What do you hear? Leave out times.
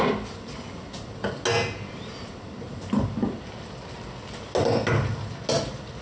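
Stainless steel pots, a pot lid, a china plate and a knife being handled on a glass-ceramic hob.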